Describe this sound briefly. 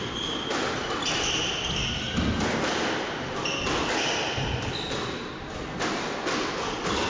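Squash rally: the ball cracking off rackets and thudding against the court walls, with sneakers squeaking on the wooden floor, all echoing in the enclosed court.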